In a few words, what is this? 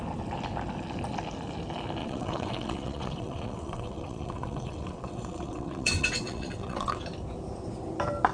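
pouring and stirring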